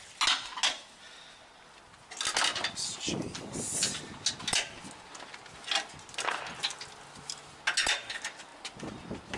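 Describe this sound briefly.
Irregular metallic clinks and clanks of hand work on a steel ProPride trailer hitch: a wrench on its fittings and the safety chains being handled and hooked up, with short rattling stretches between the sharper knocks.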